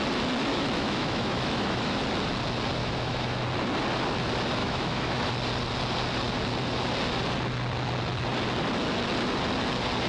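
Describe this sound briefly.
Loud rush of wind in a small plane's open doorway in flight, over the steady drone of the aircraft's engine.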